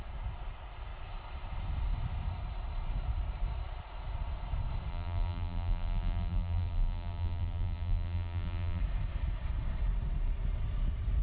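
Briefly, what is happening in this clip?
Boeing 747 jet engines running as the airliner turns onto the runway.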